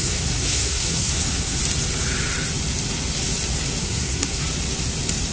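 Pork belly strips sizzling on a wire grill grate over an open fire: a steady hiss over a low rumble, with a few faint clicks of metal tongs.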